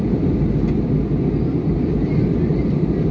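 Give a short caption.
Airbus A320-200 cabin noise heard from a window seat over the wing during descent: a steady, even rumble of airflow and engines, strongest in the low range, with a few faint steady tones above it.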